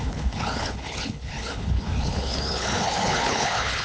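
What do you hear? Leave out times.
Traxxas E-Revo 2.0 RC truck's electric motor whining up and down in pitch as it speeds up and slows down, several times. A few sharp knocks stand out.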